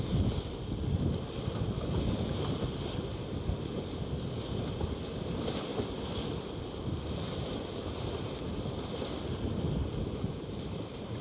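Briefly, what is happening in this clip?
Whitewater rapids rushing and splashing around a kayak as the paddle blades strike the water, with wind buffeting the action camera's microphone.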